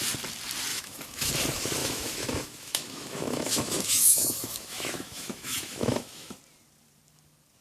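Cardboard box and styrofoam packing rustling, scraping and clicking as a heavy linear actuator is shifted around in them, for about six and a half seconds.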